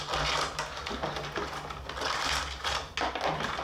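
Rawhide lacing being pulled off a 16-inch rawhide frame drum, stiff strands scraping and rustling against the drum's hide and rim with a run of small crackly clicks.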